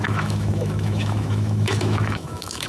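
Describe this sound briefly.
A metal ladle clinks and scrapes in a wok of simmering mud crab and bok choy, over a steady low hum.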